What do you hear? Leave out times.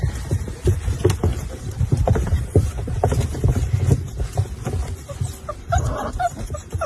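A litter of puppies scrambling out of a plastic doghouse: an irregular run of soft thuds and scuffles from paws on the floor and wood-chip bedding, with a few brief squeaks from the puppies.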